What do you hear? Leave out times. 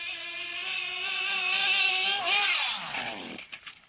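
Radio-controlled car's small motor running at high speed, its pitch and loudness climbing slowly.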